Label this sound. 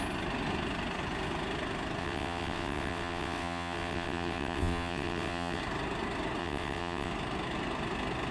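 fire engine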